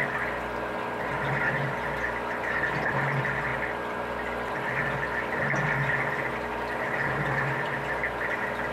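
Aquarium equipment running in a room: a steady low hum with faint water noise that swells and fades every second or so.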